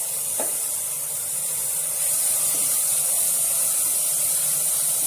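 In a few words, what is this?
frying food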